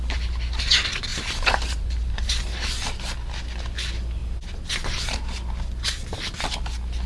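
Paper rustling as the pages of a K-pop album photobook are handled and turned: a string of short swishes and crinkles, over a faint steady low hum.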